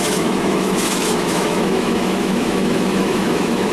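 A steady low mechanical hum, with short bursts of hiss in the first second and a half.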